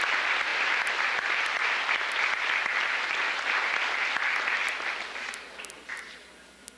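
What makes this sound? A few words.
applause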